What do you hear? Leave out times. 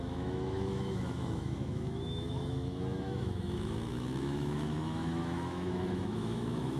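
Several dirt bike engines running and revving together, their pitch climbing again and again as they accelerate and change gear.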